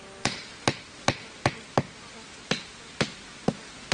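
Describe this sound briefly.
A machete striking a wooden stick.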